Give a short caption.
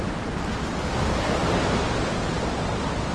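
Ocean surf washing onto a sandy beach, with wind buffeting the microphone as a heavy low rumble.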